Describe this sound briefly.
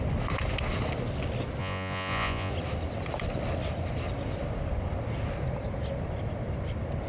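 Steady low outdoor rumble.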